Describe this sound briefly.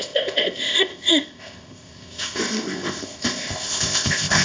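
Small long-haired dogs playing on a tiled floor: claws clicking and skittering on the tile.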